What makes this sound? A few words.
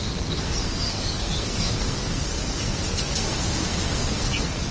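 bird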